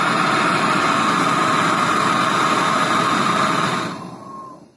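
Twin-barrel LPG turbo torch burning with its gas opened wide: a loud, steady hiss of the two flames. It fades out about four seconds in, gone within a second.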